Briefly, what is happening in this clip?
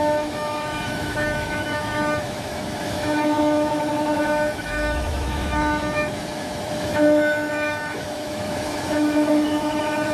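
CNC router spindle carving a wooden panel.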